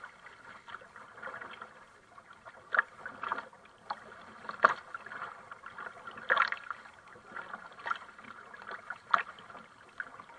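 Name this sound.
kayak paddle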